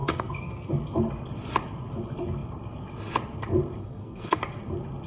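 A kitchen knife cutting a cucumber on a cutting board: four sharp taps about a second and a half apart, with a few softer knocks between them.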